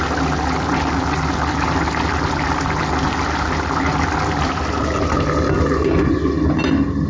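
Bulgur pilaf with meat simmering in a pan, a faint bubbling that is plainer while the glass lid is off. The glass lid clinks twice against the pan as it is set back, about five and a half and six and a half seconds in.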